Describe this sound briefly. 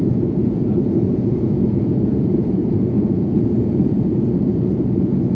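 Steady airliner cabin noise heard from a window seat: the jet engines and the airflow over the fuselage make an even, low drone.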